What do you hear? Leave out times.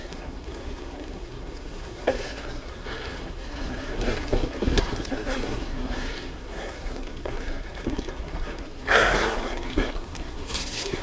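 Mountain bike climbing a dirt trail: its chain and frame rattle and click over bumps.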